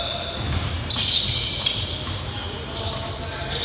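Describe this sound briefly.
Basketball dribbling and bouncing on a hardwood gym floor amid players' voices, echoing in a large gym.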